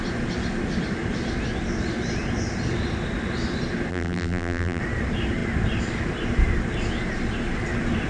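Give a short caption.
Steady outdoor background of distant traffic rumble, with small birds chirping repeatedly over it.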